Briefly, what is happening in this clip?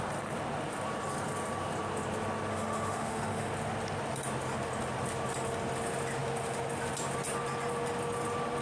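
Scania K320UB city bus running on the road, heard from inside the cabin near the front.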